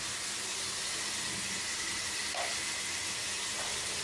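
Onions and meat sizzling steadily in pans on the stove, with a single sharp clink about two-thirds of the way through.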